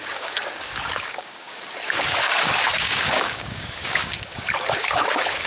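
Water splashing and sloshing at the water's edge, with a louder burst of splashing about two seconds in and scattered small knocks.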